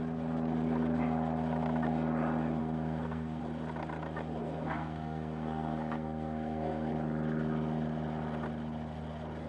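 Steady engine drone, a low even hum with overtones that holds one pitch and eases slightly toward the end.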